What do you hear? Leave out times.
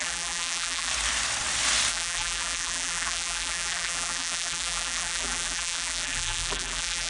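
Onion-tomato masala with red chilli paste sizzling in hot oil in a nonstick pan while it is stirred.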